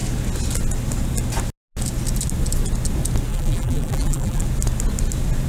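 Pen writing on a notebook page: faint scratching with small ticks over a low steady hum. The sound cuts out completely for a moment about one and a half seconds in.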